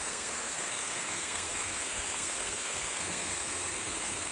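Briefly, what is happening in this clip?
Waterfall: water rushing steadily.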